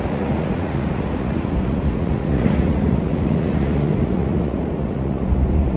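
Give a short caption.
Ocean waves breaking on a pebble beach, a continuous surf wash that swells and eases several times, with a few brief sharper splashes.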